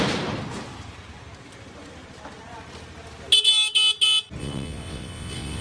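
A motor scooter's horn honking three short times, about two-thirds of the way in. It opens with a loud rush of noise that fades over about a second.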